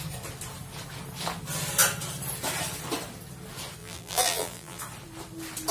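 A cloth duster being rubbed over a plastic-covered marker board, wiping off writing in a series of short scrubbing strokes. A faint drawn-out whine comes near the end.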